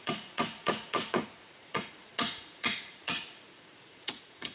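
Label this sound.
hammer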